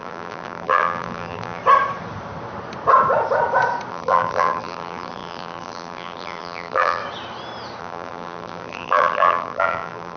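Dog barking in short, irregular bouts: single barks about a half and one and a half seconds in, quick runs of barks around three to five seconds, a lone bark about six and a half seconds in, and another flurry of barks near the end.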